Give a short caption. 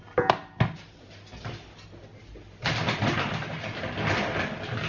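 Metal dog bowls clanking and scraping on a stone worktop as dry dog food is dished into them. The clatters and rattles come at irregular intervals.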